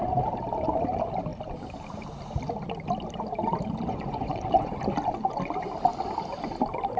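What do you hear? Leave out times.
Underwater sound through a diving camera's housing: a steady muffled water rush.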